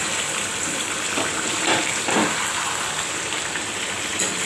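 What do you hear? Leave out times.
Chicken and potato curry sizzling in hot oil in a metal kadai. A metal spatula stirs it, knocking and scraping against the pan now and then.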